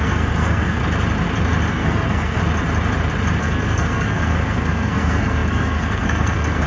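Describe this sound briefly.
Heavy diesel engine of a Peterbilt semi tractor running steadily at idle.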